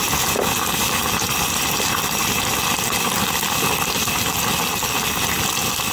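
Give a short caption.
Pot of Maggi noodles bubbling at a steady boil over the fire, with a few faint clicks or crackles.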